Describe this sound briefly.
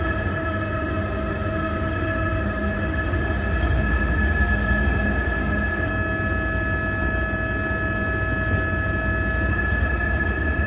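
Helicopter running steadily.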